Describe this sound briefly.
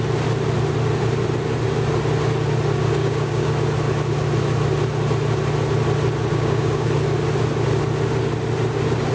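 Tow boat's engine running steadily at speed, heard from on board, with the rush of its wake underneath.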